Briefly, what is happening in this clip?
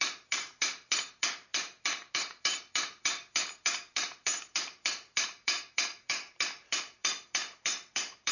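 Hand hammer striking the top arm of a mild-steel pivoted fullering jig, fullering a hot steel pipe between its dies.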